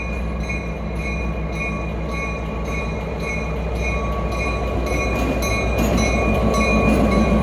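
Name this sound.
diesel locomotive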